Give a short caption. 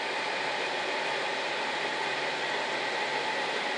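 JR Shikoku 2000-series diesel express railcar running through a tunnel, heard from inside the front car: a steady mix of engine and wheel-on-rail noise with a few steady whining tones.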